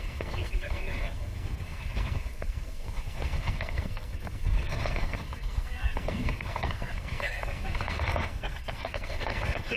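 Wind rumbling on the microphone, with scattered irregular clicks and knocks from hands working a baitcasting rod and reel during a fish fight, and faint voices in the background.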